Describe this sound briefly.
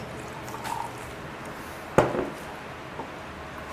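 Liquid poured from a glass bottle into a drinking glass.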